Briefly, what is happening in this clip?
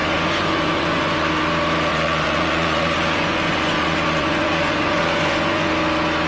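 Diesel engine of an 80/90 tractor running steadily at constant speed under load while it pulls a mouldboard plough through the soil, heard from the cab.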